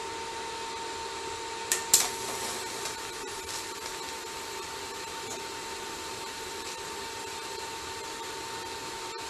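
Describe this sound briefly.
TIG welder tacking thin steel tubing at low amperage.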